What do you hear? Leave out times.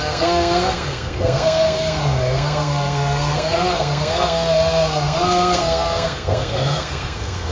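Gasoline chainsaw cutting into the thick base of a Bucida molinetii trunk.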